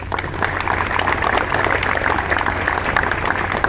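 Audience applauding: dense clapping that begins at once and thins out near the end.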